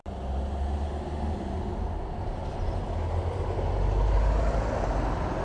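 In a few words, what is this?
vehicle engine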